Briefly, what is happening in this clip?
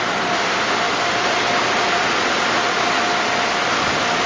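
Automatic tunnel car wash running: a steady rush of water spray and machinery.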